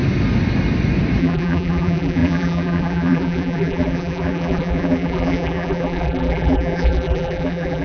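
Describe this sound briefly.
Double-stacked container freight train rolling past: a steady rumble of wagon wheels on the rail joints, with faint squealing tones from the wheels.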